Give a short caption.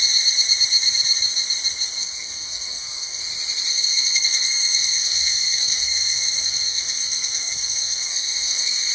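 A steady, high-pitched insect chorus singing without a break.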